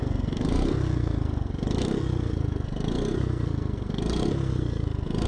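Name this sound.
scooter exhaust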